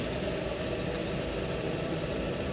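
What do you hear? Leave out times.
Sliced onions sizzling in hot oil in a steel wok, with a metal spatula scraping and clicking against the pan now and then as they are stirred, over a steady low rumble.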